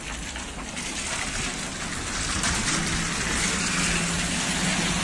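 SVARZ-MAZ-6275 trolleybus moving on wet asphalt: its tyres hiss through the water on the road, getting louder about a second in. A low steady hum joins in about three seconds in.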